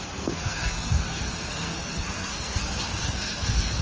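Water spraying from a hose wand onto freshly set exposed-aggregate concrete, a steady hiss, washing off the surface cement paste to bare the stones. A few soft low bumps come through about a second in and near the end.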